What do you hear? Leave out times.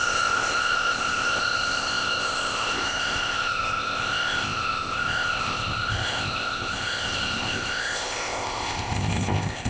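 DeWalt rotary buffer with a wool pad running on car paint, giving a high, steady whine.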